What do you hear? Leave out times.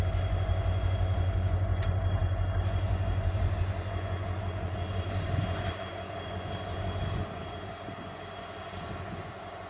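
WDG4 diesel locomotive's 16-cylinder two-stroke engine working hard as it accelerates a goods train: a loud low throb with a steady high whine.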